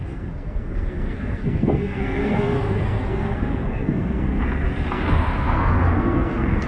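Car traffic passing on a city street, with tyre and engine noise swelling about one and a half seconds in and again about four and a half seconds in over a steady low rumble.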